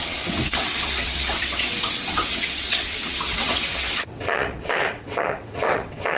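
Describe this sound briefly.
Water running steadily from a kitchen tap into a sink.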